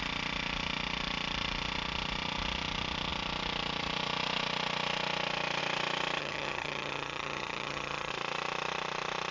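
Small gas engine of a walk-behind garden tiller running steadily as it tills soil.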